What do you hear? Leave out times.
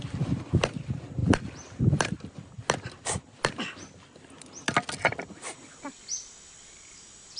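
Splitting firewood with a short-handled sledge hammer and a cast-iron kindling splitter: sharp hammer blows on wood, many with a metallic ring, with wood cracking and split pieces dropping. A run of blows opens the clip.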